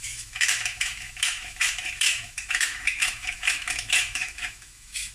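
Hand-twisted pepper grinder cracking black peppercorns: a run of sharp, crunchy clicks, a few a second, stopping about half a second before the end.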